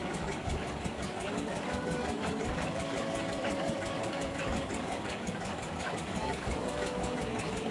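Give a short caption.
Engine of a tractor-mounted borewell drilling rig running steadily, with a fast, even mechanical beat and no pauses.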